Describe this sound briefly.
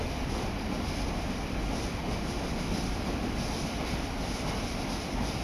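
Yokohama Municipal Subway Blue Line train in motion, heard from inside the passenger car: a loud, steady, low running noise of wheels on rail.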